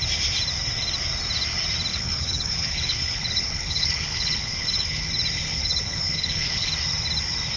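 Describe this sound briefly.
Crickets chirping in a steady high-pitched chorus over low background noise.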